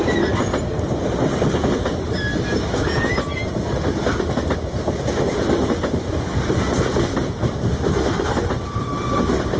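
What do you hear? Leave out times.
Freight train braking on the rails, with a steady rolling rumble.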